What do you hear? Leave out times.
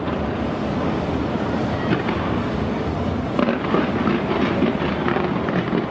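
New Year fireworks fired from a skyscraper.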